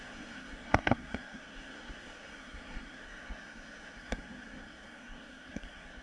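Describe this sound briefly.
River water rushing over rocks, a steady rush, with a few sharp clicks.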